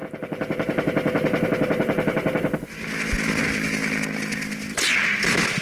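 Battle sound from archival Vietnam War footage. A fast, even rattle of about ten pulses a second swells and cuts off just under three seconds in, a steady drone follows, and a sharp crack comes about five seconds in.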